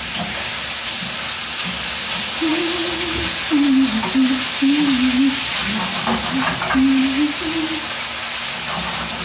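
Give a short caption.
Chips frying in a hot pan on a stovetop, a steady sizzle, with a few light utensil clicks of stirring.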